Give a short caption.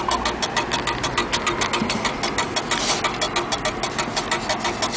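Antique Vienna wall clock ticking steadily and evenly, heard close to the case.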